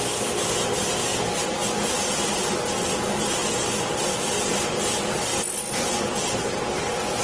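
Dust-extraction vacuum hose sucking walnut chips and dust off a freshly CNC-carved board: a steady rushing noise with a motor hum under it, and the hose nozzle rubbing over the wood.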